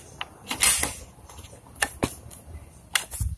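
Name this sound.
air rifle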